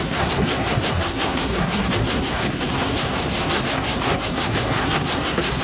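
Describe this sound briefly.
Steam locomotive 621, a 4-6-2, working hard up a steep 1-in-45 grade: a loud, steady stream of rapid exhaust beats from the stack.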